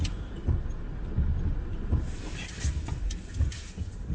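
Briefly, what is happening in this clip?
Car being manoeuvred slowly into a parking space, heard from inside the cabin: a low engine and road rumble with scattered, irregular clicks and knocks.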